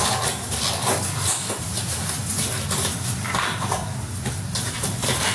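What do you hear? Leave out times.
A man groaning and breathing hard in distress, over a steady hiss and hum, with irregular rough noises and a few short moans.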